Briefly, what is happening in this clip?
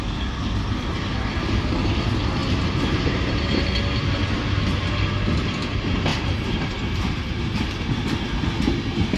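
Electric-locomotive-hauled passenger train passing close by: a steady rumble of rolling coaches with a rapid clatter of wheels over rail joints and points.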